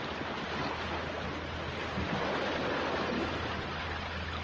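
Sea waves washing against and around rocks, with wind rumbling on the microphone.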